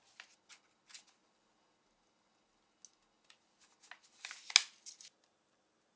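A few light clicks and taps of kitchen utensils, metal spoons knocking on a glass bowl and a baking mat, with the loudest cluster of taps about four seconds in.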